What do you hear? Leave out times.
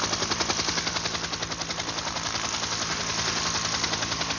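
Helicopter in flight.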